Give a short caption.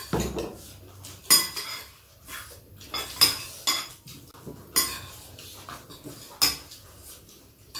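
Metal spoons clinking and scraping against ceramic bowls as several people eat.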